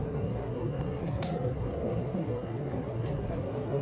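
A few small, light clicks of a metal bobbin case and bobbin being handled, the clearest about one and a half seconds in, over a steady background hiss.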